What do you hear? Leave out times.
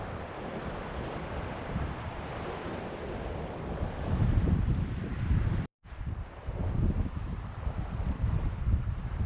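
Small Black Sea waves breaking and washing up a sandy beach, with wind buffeting the microphone.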